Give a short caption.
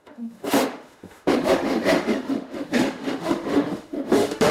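Handsaw cutting through a wooden box in quick back-and-forth strokes.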